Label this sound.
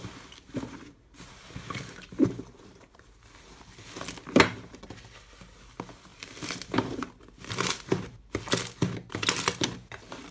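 slime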